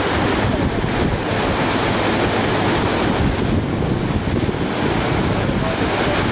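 Steady wind buffeting the microphone over the rush of sea water along a moving boat's hull.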